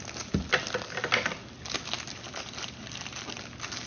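Clear plastic wrap crinkling and rustling as it is handled and pulled off a rolled canvas, in irregular crackles, with a soft knock about half a second in.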